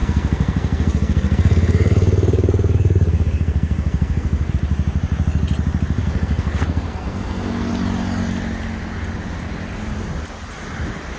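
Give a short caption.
Vehicle engines running close by.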